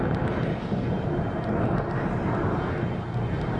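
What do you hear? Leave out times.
A steady low rumble with a few faint crackles over it.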